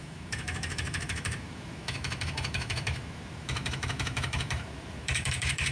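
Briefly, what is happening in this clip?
Typing on an Ajazz AC064 mechanical keyboard with Outemu Silent Lemon switches, XDA PBT keycaps and a neoprene-dampened case.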